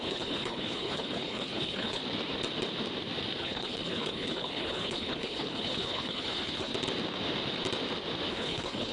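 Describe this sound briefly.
Mascletà firecracker barrage.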